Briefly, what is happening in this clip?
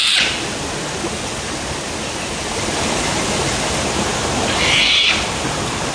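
Cockatoos giving harsh screeches.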